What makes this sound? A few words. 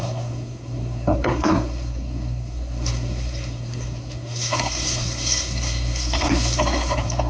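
cookware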